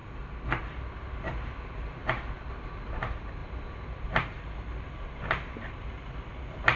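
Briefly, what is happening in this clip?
Kitchen knife chopping salted mustard greens on a plastic cutting board.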